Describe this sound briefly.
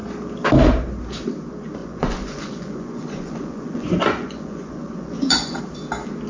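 Scattered clicks and taps of a plastic milk bottle being capped and handled at a table.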